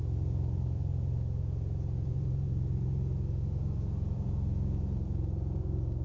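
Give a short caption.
Helicopter lingering nearby, a steady low rumble of rotor and engine.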